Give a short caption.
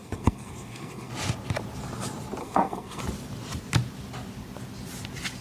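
Handling noise: scattered light knocks, taps and rustles as a paperback picture book is closed and laid down on a wooden table.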